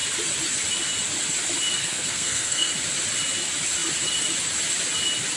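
Steady high-pitched insect chorus, with a short high chirp repeating about once a second.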